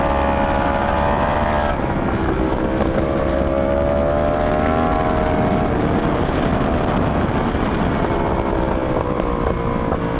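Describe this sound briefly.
Sport motorcycle engine heard from on board.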